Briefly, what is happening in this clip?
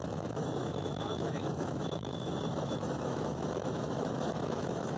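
Steady running noise inside the cab of a WAP-5 electric locomotive travelling at about 160 km/h: an even, continuous rush of wheels on rail and wind, with a faint high whine that comes and goes.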